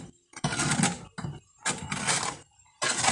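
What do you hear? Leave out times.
Mason's trowel scraping and turning wet sand-and-cement mortar in a mixing tub. After a near-silent start comes a run of gritty scraping strokes.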